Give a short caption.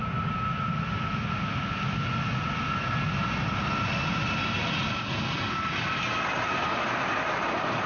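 Three NR-class GE diesel-electric locomotives running past with a low engine drone and a steady high whine.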